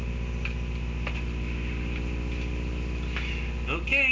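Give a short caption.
A loud, steady low hum made of several even tones.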